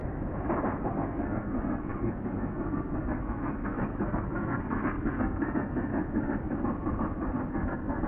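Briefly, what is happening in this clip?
LNER A3 steam locomotive Flying Scotsman, a three-cylinder engine, working hard uphill with a train of coaches. It is heard from far off as a steady, rapid exhaust beat over the rumble of the train.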